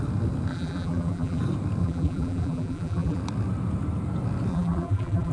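Steady low outdoor rumble of background noise, with no distinct event standing out.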